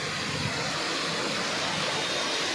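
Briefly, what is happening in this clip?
Floodwater churning and splashing as vehicles drive through a waterlogged street, with engine hum underneath.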